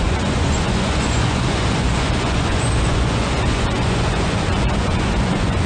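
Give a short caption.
Steady wind, with a low rumble of wind on the microphone under an even hiss.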